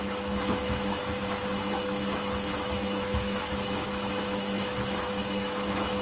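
Candy 7 kg front-loading washing machine's motor turning the drum during the wash phase of a 30 °C delicates cycle: a steady motor whine over the tumbling of the wet laundry, which stops near the end as the drum pauses between turns.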